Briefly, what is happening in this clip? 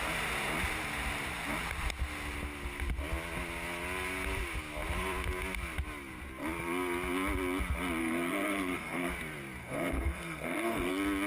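Kawasaki KX250 motocross bike's engine revving hard and dropping back over and over as it is ridden around the track, the pitch climbing with each burst of throttle and falling at each shift or roll-off.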